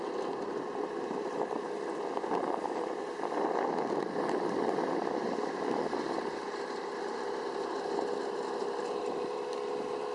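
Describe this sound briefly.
Small boat's motor running steadily while under way, with a haze of water and wind noise.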